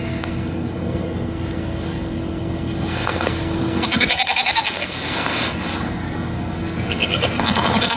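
Goat bleating twice at close range: a loud, quavering bleat about halfway through and another near the end.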